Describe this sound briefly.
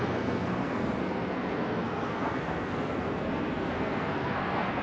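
Steady roar of the Androscoggin River pouring over the Great Falls and through the rapids in high water.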